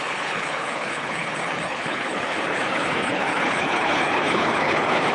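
Steady rushing road-traffic noise with no siren, growing louder toward the end as a vehicle draws near.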